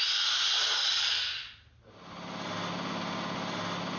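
Compressed air hissing as a filter integrity tester starts a bubble point test and pressurises the wetted filter. A loud hiss lasts under two seconds, then a steadier, quieter hiss with a low hum underneath.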